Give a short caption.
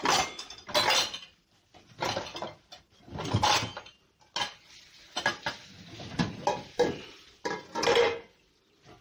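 Stainless steel pots, plates and bowls clinking and clattering against each other and the wire racks of a dishwasher, in irregular bursts of knocks and rattles.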